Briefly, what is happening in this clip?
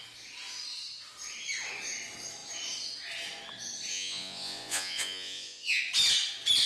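Caged parrots and parakeets in an aviary chirping and screeching.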